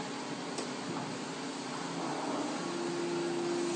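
Steady whirring hiss of a running chain soldering and annealing tunnel furnace, its belt drive and gas flow going, with a brief steady tone near the end.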